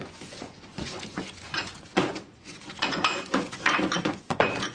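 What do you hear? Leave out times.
Plastic wrap rustling and crinkling as raw meat is unwrapped by gloved hands at a steel kitchen counter, with a few light clinks and knocks.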